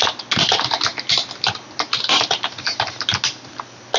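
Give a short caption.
Typing on a computer keyboard: quick, uneven keystroke clicks.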